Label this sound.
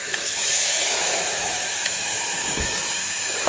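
hiss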